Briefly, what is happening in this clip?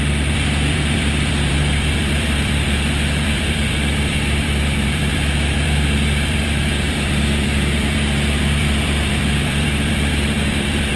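Piston engine and propeller of a single-engine light aircraft, heard from inside the cabin in cruising flight: a steady, unchanging low drone with airflow hiss over it.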